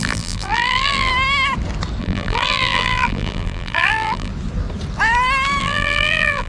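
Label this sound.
cat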